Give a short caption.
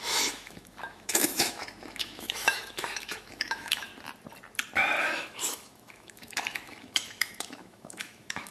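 Someone eating spicy rice noodles and braised pig's trotter with chopsticks.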